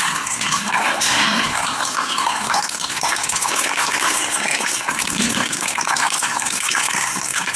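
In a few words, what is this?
fountain water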